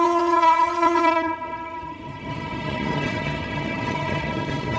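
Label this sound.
horn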